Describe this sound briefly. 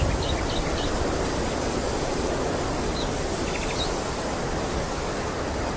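Wind across an open barley field, with a steady hiss and low rumble on the microphone.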